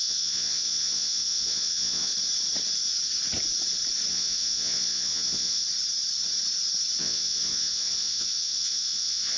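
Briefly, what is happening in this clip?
Steady, high-pitched insect chorus droning without a break, with scattered faint knocks and rustles.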